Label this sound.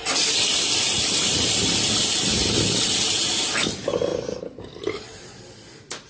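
water tap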